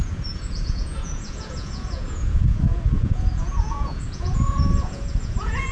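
Birds chirping in short high notes, with a held, steady call starting near the end, over a low rumble of outdoor noise on the microphone.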